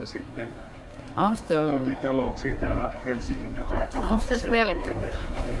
City Mission praising the Lord at the Metro Station.